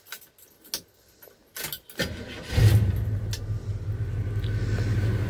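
Key clicks at the ignition, then the 1975 Chevrolet C10's 350 V8 is cranked by the starter and catches about two and a half seconds in, settling into a steady idle.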